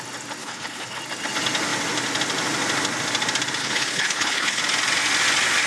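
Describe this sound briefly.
1998 Jeep Wrangler TJ's 2.5-litre four-cylinder engine revved by hand at the throttle.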